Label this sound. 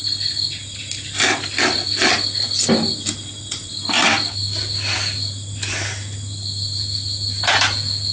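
insect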